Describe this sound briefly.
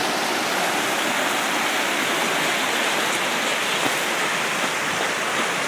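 Creek water rushing steadily over rocks and boulders.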